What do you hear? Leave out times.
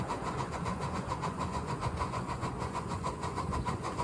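Ride-on live steam train in motion, heard from a car just behind its diesel-fired 4-6-2 Pacific locomotive in Daylight livery: a steady rumble of wheels on the rails with fine rapid clicking.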